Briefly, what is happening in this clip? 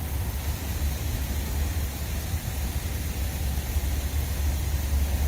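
Steady background noise: an even hiss over a constant low hum, with no distinct events.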